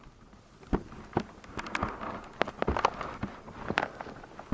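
Camera handling noise on a snowmobile handlebar mount, with the engine off: a scatter of irregular sharp clicks and knocks with rustling between them, starting about half a second in and stopping just before the end.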